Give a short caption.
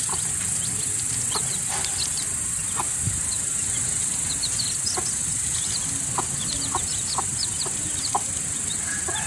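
A brood of young chicks peeping constantly in short rising chirps, with a mother hen clucking low among them.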